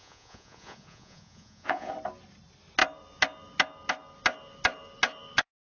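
Hammer blows on a seized car alternator: a few softer knocks, then a quick run of seven sharp metallic strikes, about three a second, each ringing briefly. The sound cuts off suddenly near the end.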